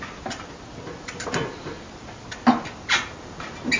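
Light, irregular clicks and taps from hands working the rear wheel and axle hardware of a moped, about ten small ticks at uneven spacing, a few bunched together in the middle and near the end.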